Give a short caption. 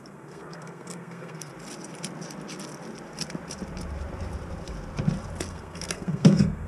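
Metal spoon scraping the scales off whole redear sunfish over a plastic colander: a quick, continuous run of short raspy scrapes and clicks as the scales flick off, with a louder knock or two along the way.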